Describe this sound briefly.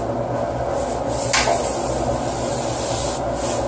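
Cloth rubbing and scrubbing steadily over a hard black item, with a few sharp knocks.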